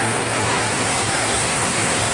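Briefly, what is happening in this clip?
Multicrop thresher running steadily, threshing maize cobs as they are pushed in from the feed tray: a dense, even mechanical noise over a steady low hum.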